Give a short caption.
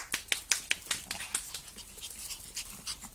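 Shih Tzu puppies playing and wrestling, with small dog sounds and low growls.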